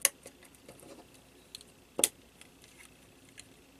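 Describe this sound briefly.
Small hard-plastic clicks and knocks as a plug-in nightlight's casing is handled and pried apart by hand.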